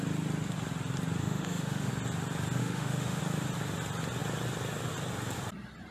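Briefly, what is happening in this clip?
Cars driving through a flooded street: a vehicle engine runs steadily under a constant hiss of moving water.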